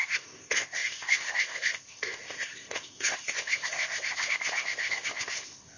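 Metal table knife stirring and scraping against the inside of a small white bowl, dissolving food colouring into a little liquid, with repeated uneven scrapes and light clicks. The scraping stops about five and a half seconds in.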